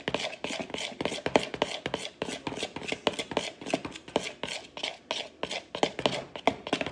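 Metal spoon stirring a slime mixture in a plastic mixing bowl, with rapid, irregular clicks and taps as the spoon knocks against the bowl.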